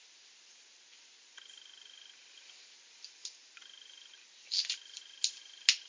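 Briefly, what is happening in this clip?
Small clicks, taps and rustles from a mascara tube and wand being handled, with a few short soft hissing bursts.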